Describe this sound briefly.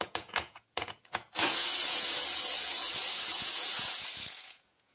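Power drill-driver with a 6 mm hex bit spinning out engine cover bolts. It runs in several bursts.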